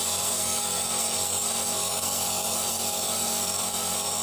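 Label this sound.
compressed air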